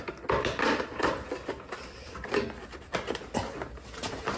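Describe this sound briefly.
Irregular clicks, taps and light knocks of hands handling and fitting snowblower engine parts during reassembly.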